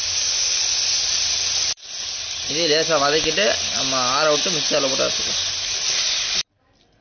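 Sliced onions and freshly added chopped tomatoes sizzling in hot oil in a kadai. The steady hiss dips briefly partway through and cuts off suddenly near the end.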